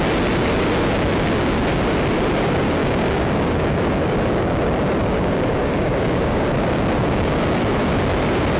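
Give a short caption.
Steady, loud wind rush on the onboard camera of a Lightning electric racing motorcycle at speed.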